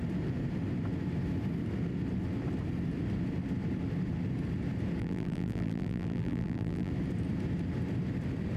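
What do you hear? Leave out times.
Cabin noise inside a Boeing 787-8 airliner on its descent to land: a steady, even roar of engines and airflow, with a faint steady whine above it.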